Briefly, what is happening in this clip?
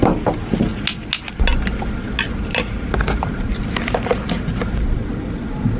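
Scattered sharp clicks, taps and clinks of small objects being picked up and set down by hand.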